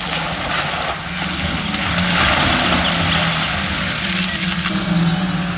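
Volkswagen ID.3 electric car driving slowly on a wet sandy dirt track: faint tyre noise and a low steady hum, a little louder from about two and a half seconds in as it comes closer.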